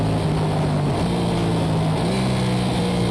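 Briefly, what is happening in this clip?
Vehicle engine running at road speed under a steady rush of wind and road noise. Its pitch holds steady with a few small steps.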